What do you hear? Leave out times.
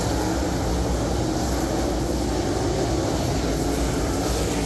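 A field of dirt late model race cars running at racing speed around a dirt oval, their V8 engines making a loud, steady din that holds without a break.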